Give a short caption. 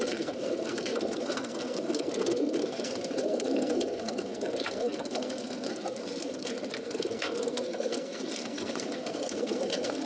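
A large flock of racing pigeons cooing together inside the crates of a transport truck, a dense, unbroken mass of cooing with scattered light clicks.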